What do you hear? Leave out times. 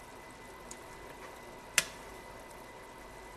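Chicken adobo simmering in a pan with a steady bubbling hiss, the sauce still soupy, while a utensil and pot lid give a few single sharp clicks against the cookware.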